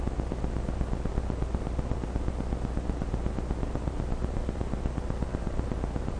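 Steady hiss with a fast, dense crackle and a low hum on a computer microphone input. This is the tapping noise the owner puts down to a sound card that is acting up.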